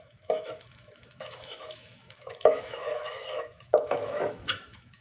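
Wooden spoon stirring and scraping melting ghee around a non-stick karahi, in several separate strokes, with a light sizzle of the hot fat.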